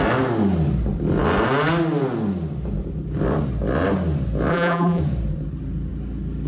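Benelli 300 motorcycle's parallel-twin engine revved in a series of quick throttle blips, each rising and falling in pitch, with a longer rev about one and a half seconds in. It runs through an Akrapovic slip-on exhaust with the dB killer removed.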